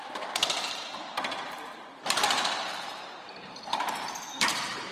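A racquetball rally: the ball is struck by rackets and cracks off the court walls, five sharp hits in about five seconds, each ringing on in the court's echo.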